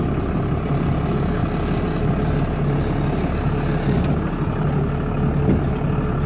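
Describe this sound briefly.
Vehicle engine running steadily while driving slowly, heard from inside the cab.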